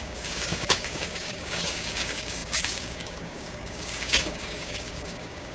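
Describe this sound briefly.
Plastic bags of round resin diamond-painting drills rustling and crinkling as they are handled, in several short bursts.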